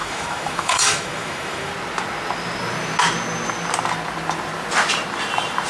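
Logitech K220 plastic wireless keyboard knocking and clacking against a tabletop as it is turned over and laid face-down. A few sharp knocks, the loudest a double knock about half a second in, with lighter plastic ticks and clicks between.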